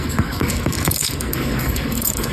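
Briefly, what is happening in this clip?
Paper bagel liner crinkling and rustling as a baked bagel is picked up and handled.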